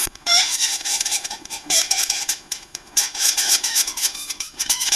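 A brief burst of static hiss, then an inflated rubber balloon squealing as air is let out through its stretched neck: a quick, unbroken run of rising and falling squeaks.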